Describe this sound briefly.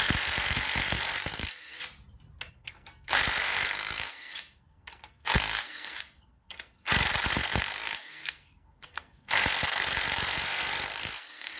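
Cordless impact wrench hammering out the flywheel bolts on a Hyundai Accent G4EC 1.5 L 16-valve engine.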